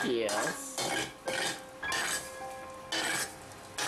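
Metal ladle scraping food off a ceramic plate into a wok, clinking against the plate and pan in about six separate short strokes.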